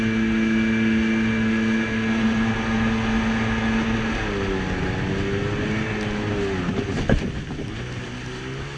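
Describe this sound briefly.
Jet ski engine running hard at speed across choppy water, a steady high note that drops and climbs back as the throttle is eased and reopened.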